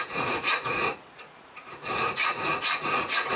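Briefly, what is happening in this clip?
Small needle file rasping across the spine of a steel knife blade clamped in a bench vise, cutting decorative notches.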